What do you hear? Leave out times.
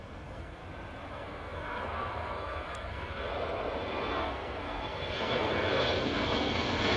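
The twin CFM56 turbofan engines of an Airbus ACJ319 (A319-115/CJ) run at takeoff power as the jet lifts off and climbs past.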